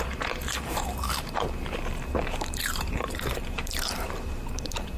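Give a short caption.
Close-miked eating: biting into and chewing a Pizza Hut garlic breadstick, a long run of short, sharp bite and chewing clicks and mouth sounds.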